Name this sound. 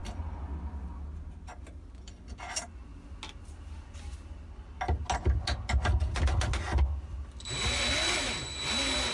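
cordless drill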